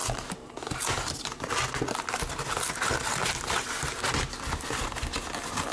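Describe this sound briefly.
Packaging of frozen breaded fish burgers being opened and handled, crinkling and tearing in an irregular run of crackles.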